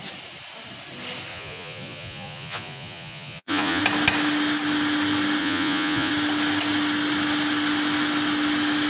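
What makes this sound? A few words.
woodworking machine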